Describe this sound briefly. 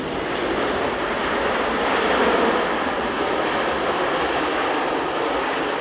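Air Canada Boeing 777's GE90 turbofan engines heard as it lands and rolls out: a faint high whine.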